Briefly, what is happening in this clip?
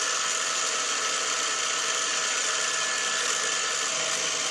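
Milling-drilling machine running steadily, its spindle turning, with a constant machine whine.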